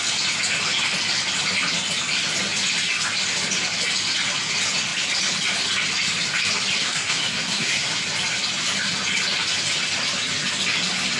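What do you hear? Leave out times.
Steady rushing and splashing of water circulating in a fish tank, an even unbroken wash of water noise.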